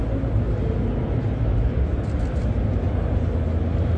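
Steady low rumble of a crowded exhibition hall: crowd murmur and hall noise.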